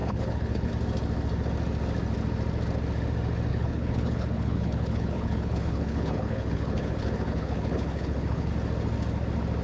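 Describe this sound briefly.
Riding lawn mower's engine running steadily under load as the mower cuts through tall grass and weeds.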